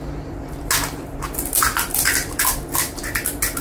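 Crisp, hollow panipuri (puchka) shells cracking and crunching as they are broken open and eaten. About a second in, a quick, irregular run of sharp crackles starts.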